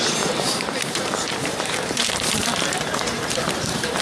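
Steady city plaza background noise with scattered sharp knocks and clicks of footsteps and phone handling; the loudest knock falls a little past halfway.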